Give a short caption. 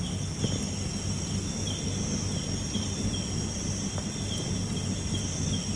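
Night insects chirping steadily in two overlapping repeating rhythms, one high and one a little lower, over a low steady hum.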